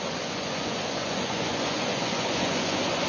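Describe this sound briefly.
Water flowing over a low concrete causeway and spilling down its edge into a shallow stream.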